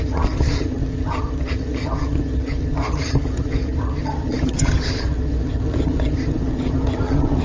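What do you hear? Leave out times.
Colored pencil shading on coloring-book paper: quick, continuous scratchy back-and-forth strokes as colour is built up around the edges of an area. A faint steady hum runs underneath.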